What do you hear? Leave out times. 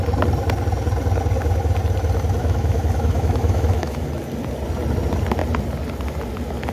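Class 207 'Thumper' diesel-electric multiple unit running past, its English Electric four-cylinder diesel engine giving a steady low throb.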